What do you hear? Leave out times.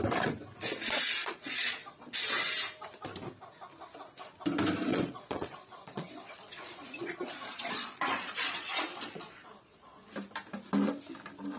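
Steel ladle clinking and scraping against a tray and a steel bowl as thick pickle is stirred and scooped: an irregular run of short clinks and scrapes.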